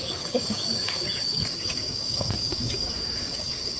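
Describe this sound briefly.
Piglet in a woven back basket giving faint short squeals and grunts now and then, over a steady high-pitched insect drone.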